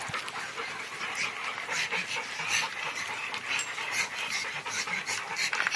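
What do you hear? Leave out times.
A dog panting steadily and fast, close to the microphone.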